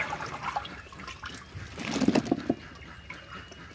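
Irregular rustling and light knocks as small bitter gourds are handled in a wicker basket, busiest about two seconds in.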